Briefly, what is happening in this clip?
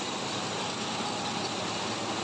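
Rice hulling machine running steadily as it mills paddy rice, a constant mechanical drone with a steady hum.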